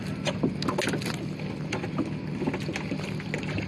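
Small wooden outrigger boat afloat: water lapping at the hull over a steady low motor hum, with a few sharp knocks and splashes, the loudest about a second in.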